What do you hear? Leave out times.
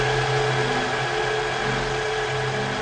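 Low ambient drone from the dance piece's soundtrack: a steady hum of held tones with a faint slow pulse, fading out gradually.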